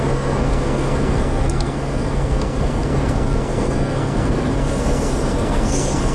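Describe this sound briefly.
Steady in-car driving noise: an engine hum with tyre and road noise, heard inside the car's cabin while moving along a highway.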